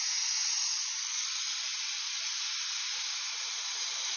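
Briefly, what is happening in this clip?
Brand-new 13-amp, 9,000 rpm 4.5-inch angle grinder running unloaded at full speed with a steady, high-pitched noise.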